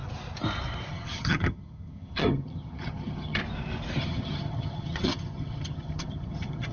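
Light metallic clanks and clicks of a hand tool and engine parts while a glow plug is being worked on. There is a sharp double knock a little under one and a half seconds in, a louder single knock just under two and a half seconds in, and scattered light ticks near the end.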